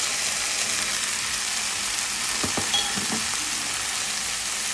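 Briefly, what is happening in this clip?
Hot oil sizzling in a frying pan as washed, still-wet broccoli florets are tipped in over sautéed onion and garlic.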